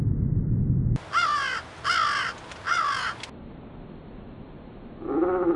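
Low rumbling noise for the first second, then a crow caws three times, each caw about half a second long. About five seconds in, a much lower, drawn-out call begins: a crow's caw slowed down.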